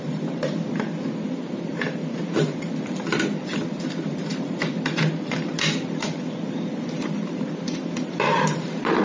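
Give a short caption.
Handling clatter.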